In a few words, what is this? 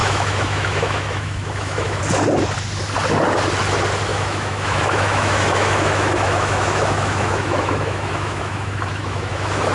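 waves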